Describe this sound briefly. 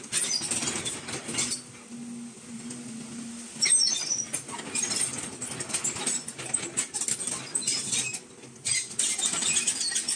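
Volvo EC210B crawler excavator's diesel engine running with a steady hum while the machine works its boom, with a stream of high-pitched squeaks and clicks over it.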